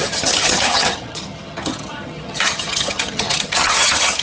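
Plastic packaging wrap crinkling and rustling as it is gripped and pulled out of the printer's box, with crackles clustered near the start and again past the middle.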